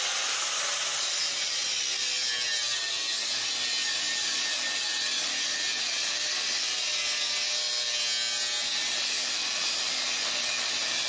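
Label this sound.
angle grinder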